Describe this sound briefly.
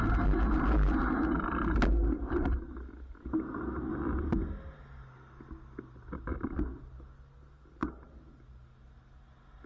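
Wind buffeting the microphone and road rumble from a bicycle being ridden over pavement.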